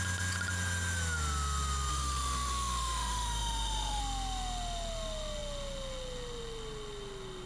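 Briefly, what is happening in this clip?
IBM Travelstar 25GS five-platter 2.5-inch IDE hard drive spinning with a steady hum and high whine, its heads seeking in irregular bursts of clicks as the system writes out and shuts down.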